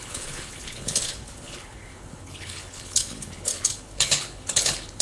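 Water splashing and dripping through a stainless steel mesh strainer as wet poha (flattened rice) is washed under water poured from a jug and mixed by hand. It is a steady wet patter, with a run of quick splashes and squelches in the second half.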